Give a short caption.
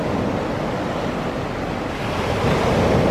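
Small sea waves breaking onto a pebble beach and washing up the shore.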